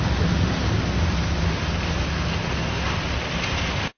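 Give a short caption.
Stone crushing and washing plant running: a steady rushing noise over a low machine hum.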